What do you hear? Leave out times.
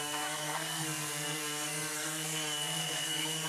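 Cordless random orbit sander running steadily with a motor hum and a hiss of 120-grit paper on hardwood decking.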